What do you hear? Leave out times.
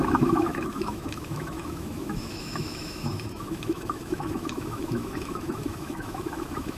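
A scuba diver breathing underwater through a regulator.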